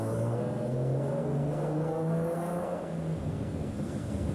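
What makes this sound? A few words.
car engine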